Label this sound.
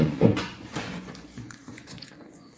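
puppy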